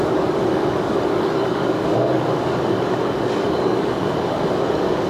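Steady road-traffic noise: a continuous rumble of cars passing, swelling slightly about two seconds in.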